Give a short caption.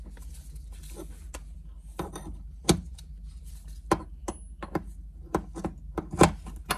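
Open-end wrenches clicking and clinking against the threaded metal end fittings of Numeric shifter cables as their lock nuts are tightened, one wrench (a 14 mm) holding the fitting. The clicks are irregular, often several in quick succession, over a steady low hum.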